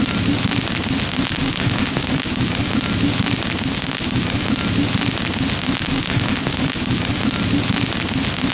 Vinyl Dust 001
turntable, dust, static, hiss, noise, crackle, Vinyl